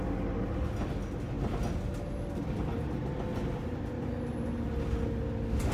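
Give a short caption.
Mercedes-Benz Citaro bus's OM906LA six-cylinder diesel engine running under way, heard inside the passenger saloon near the rear, its note rising and falling.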